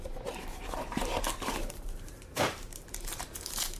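Foil trading-card pack wrapper being handled and torn open by hand, a light crinkling rustle with one sharp, louder crackle about two and a half seconds in.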